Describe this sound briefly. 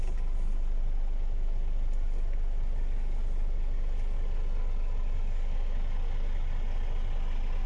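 Scania P450 truck's diesel engine idling steadily.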